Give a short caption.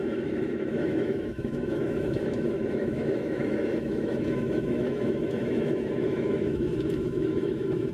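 Homemade propane forge burner being lit.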